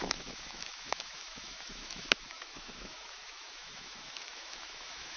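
Light rain making a steady hiss, with three sharp ticks in the first half, like drops striking the microphone or nearby surfaces.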